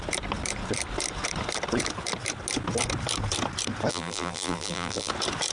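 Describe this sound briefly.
A 13 mm ratcheting combination wrench clicking in a rapid, even run as it is swung back and forth, turning a blind rivet nut (nutsert) setting tool clockwise to draw the nut up tight in the tailgate's sheet metal.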